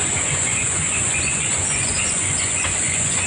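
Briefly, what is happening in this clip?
Tropical forest ambience.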